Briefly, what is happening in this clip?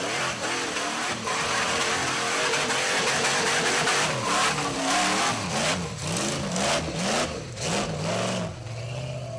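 Off-road rock buggy engine revving in repeated bursts, the pitch rising and falling again and again as it works up a rocky ledge.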